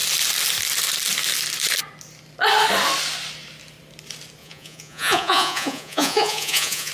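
Paper burger wrapper crinkling as it is peeled back, for about two seconds. About two and a half seconds in there is a short loud mouth sound as she bites into the fried chicken thigh burger, followed by a few soft eating noises.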